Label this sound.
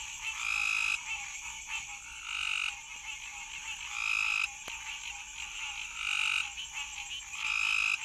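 tree frog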